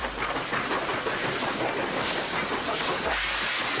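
Soviet L-class steam locomotive running past close by, with a steady rhythmic clatter of its exhaust and wheels on the rails. Two short, deep low thuds come just after the start and again about three seconds in.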